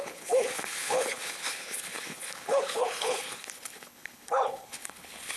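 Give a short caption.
A dog barking: about six short barks in irregular groups of two or three.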